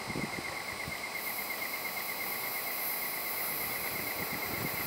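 NJ Transit bi-level commuter train pulling out slowly past the platform: a faint, rapidly pulsing high whine over a low rolling rumble. A second, higher whine comes in after about a second and a half.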